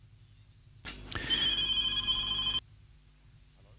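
A short bell-like ringing, several steady tones over a rattling noise, lasting under two seconds. It starts about a second in with a click and cuts off suddenly.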